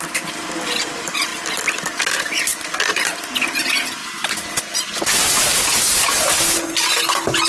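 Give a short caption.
Hand work with cutters on plastic parts inside an electric scooter deck.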